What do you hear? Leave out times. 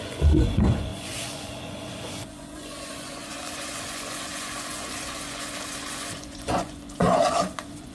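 Wooden spatula stirring and scraping chopped tomatoes and tomato paste in a non-stick frying pan, with light sizzling and scattered knocks against the pan.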